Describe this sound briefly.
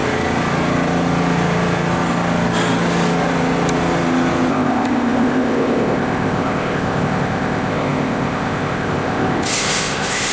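R62A subway train pulling out along the platform, its traction motors running with steady tones that shift in pitch as it gathers speed.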